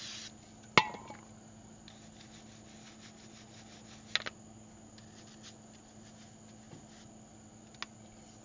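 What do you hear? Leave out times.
Aerosol can spraying in short hisses on a brake caliper.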